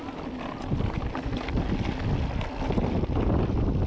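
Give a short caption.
Mountain bike descending a rough trail: wind buffeting the GoPro's microphone, tyres rolling over loose ground, and frequent rattles and knocks from the bike.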